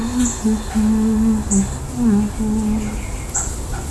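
A woman humming a short tune in a series of held notes that step up and down in pitch, stopping about three seconds in.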